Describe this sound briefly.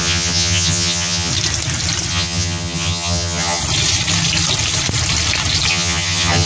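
Sliced onions sizzling and crackling in hot ghee in a steel pan, a steady frying hiss of many small pops. They are being fried toward light pink as the base of a tarka.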